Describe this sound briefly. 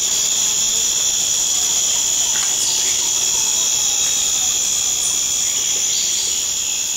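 Steady chorus of insects, a continuous high-pitched trilling drone.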